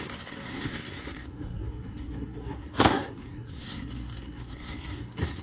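Plastic bag of kale crinkling and rustling as it is handled and opened, with one sharp loud knock about two and a half seconds in.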